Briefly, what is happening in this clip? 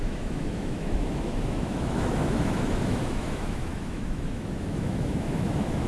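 Sea surf.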